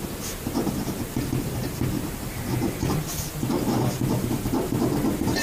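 Pen writing by hand on a sheet of paper: faint, irregular scratching of the pen strokes as words are written out.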